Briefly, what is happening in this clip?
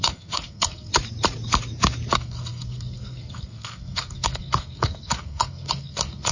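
Steady chopping.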